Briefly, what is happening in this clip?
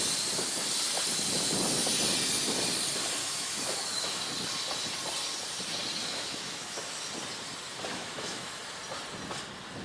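Electric-hauled container freight train rolling past.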